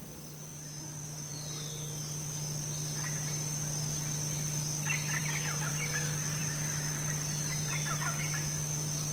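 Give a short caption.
Outdoor evening ambience: a steady high-pitched insect drone over a low steady hum, with birds calling in short falling chirps and rapid rattling runs.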